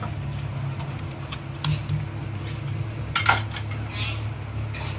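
Metal utensils clinking and scraping against a stainless-steel mixing bowl as ground mutton is scraped from a container into it: a scatter of short clicks, the loudest cluster about three and a half seconds in. A steady low hum runs beneath.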